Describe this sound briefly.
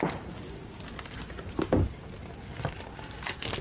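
Clear plastic shrink wrap crinkling and crackling as it is torn and peeled off a cardboard iPad box, with several sharp knocks from handling the box.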